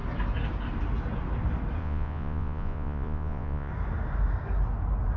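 Indistinct crowd chatter over a steady low rumble, with no single voice standing out.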